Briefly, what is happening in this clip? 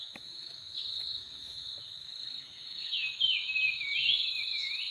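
Insects trilling steadily and high in a rice field.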